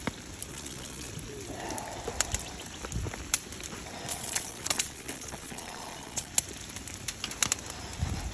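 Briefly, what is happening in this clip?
Molten lead crackling and popping in a freshly poured keel mold: scattered sharp pops and ticks over a low rumble, with a couple of heavier thumps.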